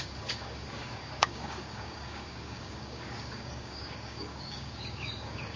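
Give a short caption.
Open wood fire of thin sticks burning under a kettle, giving several sharp crackles and pops.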